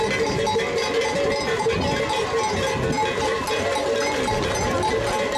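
Many metal cowbells clanking at once, irregularly and without pause.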